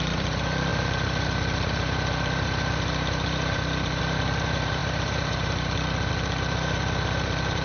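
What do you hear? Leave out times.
Small single-cylinder pressure-washer engine on a walk-behind mower, started warm without choke while running on carburetor cleaner alone: several short cranking pulls.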